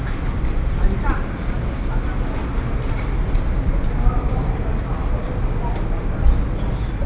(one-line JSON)
{"title": "Taitung Station, Taiwan - outside of the Station", "date": "2014-01-18 10:45:00", "description": "Travelers to and from the Station outside the channel, Binaural recordings, Zoom H4n+ Soundman OKM II", "latitude": "22.79", "longitude": "121.12", "timezone": "Asia/Taipei"}